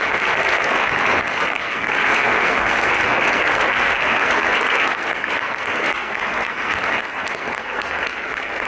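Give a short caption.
A quiet pause with a few faint clicks.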